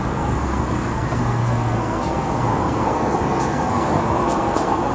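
Steady low mechanical rumble and hum, strongest in the first couple of seconds, with a few faint short clicks later on.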